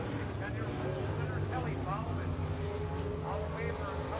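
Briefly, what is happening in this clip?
Several IMCA Modified dirt-track race cars' V8 engines running continuously as the cars circle the track.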